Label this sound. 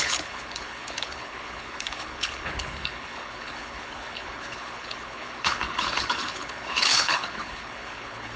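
tableware handling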